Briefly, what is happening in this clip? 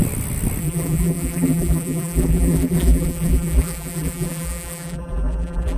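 Wind buffeting the microphone while riding along a city street, a gusty low rumble with road and traffic noise underneath.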